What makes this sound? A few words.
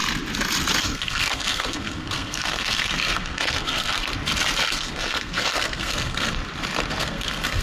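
snack packet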